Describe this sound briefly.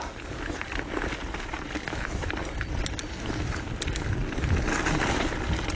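Mountain bike rolling down a dirt and gravel forest singletrack.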